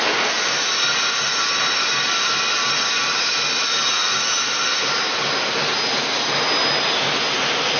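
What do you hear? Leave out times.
CNC laser cutting machine running: a steady, loud rushing hiss with thin high whines over it, like the assist gas and drives of a laser cutting steel sheet.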